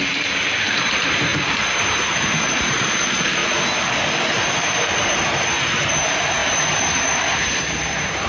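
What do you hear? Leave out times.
Bachmann OO-gauge Midland Blue Pullman model train running on the layout track, wheels rumbling, with a steady high-pitched whine from the rear power car's motor: the sign of a dry motor bearing.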